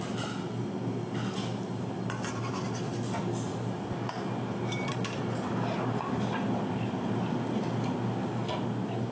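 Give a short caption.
Metal ladle clinking and scraping in an aluminium soup pot and against porcelain plates, with scattered sharp clinks over a steady low hum.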